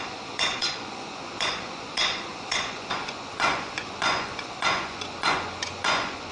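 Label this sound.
hammer on anvil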